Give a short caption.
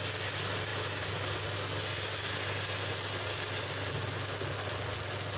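Hot oil sizzling steadily in a heated kuzhi paniyaram pan as batter is ladled into its oiled cups, over a steady low hum.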